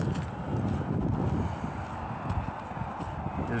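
Footsteps of a person walking briskly across an asphalt road, heard as uneven low thumps with a low rumble of movement on the phone's microphone.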